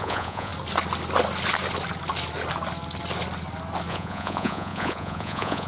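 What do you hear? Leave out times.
Feet wading through a shallow stream, water splashing and sloshing with each step.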